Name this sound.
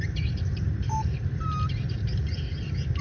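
animal call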